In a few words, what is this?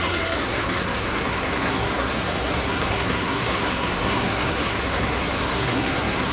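truck engine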